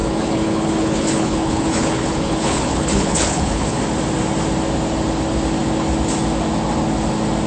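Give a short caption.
Concrete mixer truck's diesel engine running at a steady speed, an even hum with no change in pitch, during a concrete pour. A few short sharp knocks are heard over it.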